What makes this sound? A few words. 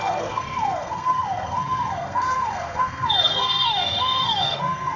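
siren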